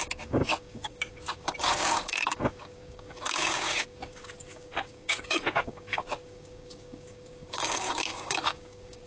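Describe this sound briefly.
Ground spice being poured and scraped from glass bowls through a plastic funnel into glass spice jars, in a series of short rustling bursts, with small clinks and knocks of glass jars and lids between them.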